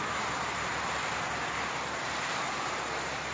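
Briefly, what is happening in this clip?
Steady outdoor background noise, a continuous hiss with a low rumble like distant traffic or wind.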